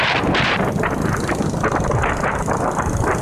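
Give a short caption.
Loud wind buffeting on the microphone of a camera moving along a road, with vehicle engine and road noise underneath.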